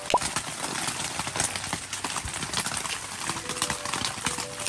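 A dog gnawing on a dried beef tendon held in a hand: irregular crunchy clicks of teeth on the hard chew. A single loud, short pop with a quick rising pitch sounds just after the start.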